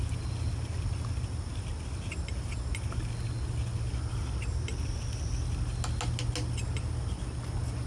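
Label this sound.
palette knife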